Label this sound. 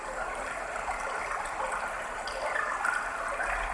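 water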